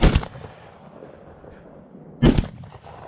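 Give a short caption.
Shotgun shots at a passing dove.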